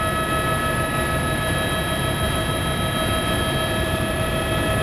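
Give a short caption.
Helicopter heard from inside the cabin during takeoff and climb-out: steady rotor and engine noise with several steady whining tones over it.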